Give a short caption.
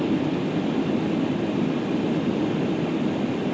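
Steady cabin noise inside an Airbus A319 airliner in flight: an even, low rush of engines and airflow.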